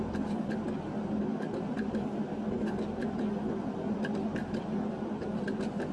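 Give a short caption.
Video slot machine being played over and over: a steady hum with a long run of short, evenly spaced ticks as the reels spin and stop.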